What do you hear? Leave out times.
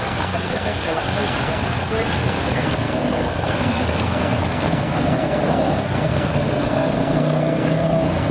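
Busy city street ambience: road traffic running and the indistinct voices of passers-by.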